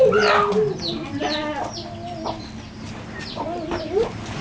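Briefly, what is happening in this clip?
Chickens clucking.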